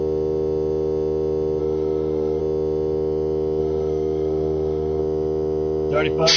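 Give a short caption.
Hart 20-volt cordless 2-gallon air compressor running steadily with an even hum while it slowly pumps up a tire.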